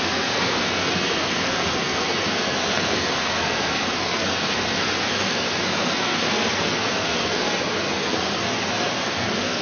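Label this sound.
waterfall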